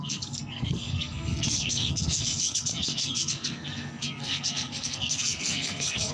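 Many small birds chirping and chattering in rapid, continuous twitters. Underneath is a low, uneven scraping and rustling of sandy soil being dug close by, with a few knocks.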